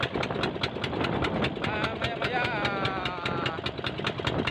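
Small fishing boat's engine running steadily, its firing strokes a rapid, even chugging, over the rush of wind and water.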